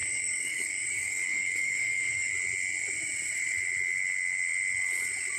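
Steady night-time chorus of insects in the forest, a continuous high chirring at two pitches.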